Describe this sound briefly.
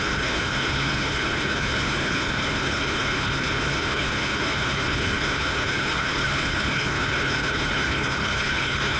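Helicopter in flight heard from inside the cabin: a steady mix of rotor and engine noise with constant high-pitched tones over it, slowly growing louder.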